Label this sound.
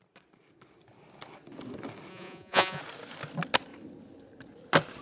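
inline skates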